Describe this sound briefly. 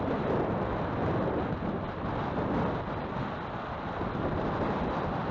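Wind buffeting a riding cyclist's camera microphone: a loud, steady rumble, strongest at low pitches.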